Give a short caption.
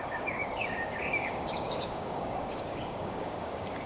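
Eggs frying in a large wide pan.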